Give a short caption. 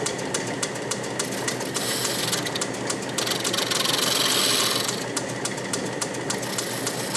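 South Bend 10-inch heavy lathe running under power, its drive belt squeaking, with a rapid even ticking.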